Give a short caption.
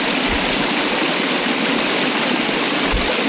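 Fast-flowing creek, swollen after rain, rushing over rocks and out of culvert pipes: a steady rush of water.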